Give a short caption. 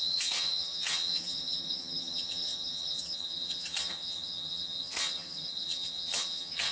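Insects trilling steadily in a high, fast-pulsing trill.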